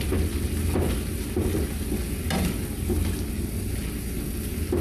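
Black spoon stirring and scraping through beef and tomatoes in a nonstick frying pan, a few irregular strokes over a soft sizzle from the simmering pan.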